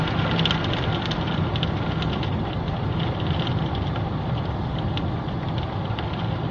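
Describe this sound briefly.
Steady rain.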